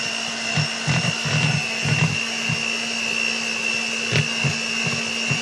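Electric hand mixer running steadily with a high motor whine, its beaters churning a thick refried bean and cream cheese mixture, with uneven low thuds.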